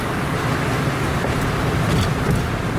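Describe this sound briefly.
Car driving on a wet, waterlogged road, heard from inside the cabin: steady low engine and tyre noise.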